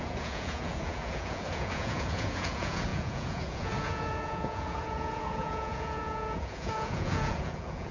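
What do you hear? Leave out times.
Passenger train running, heard from inside the carriage: a steady rumble and clatter of wheels over the rails.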